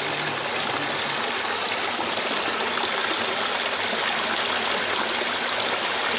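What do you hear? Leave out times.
Steady, even rush of running water, unbroken throughout.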